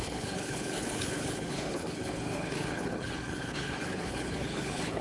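Motorbike engine running steadily while riding, heard from on the bike, with road and wind rush mixed in.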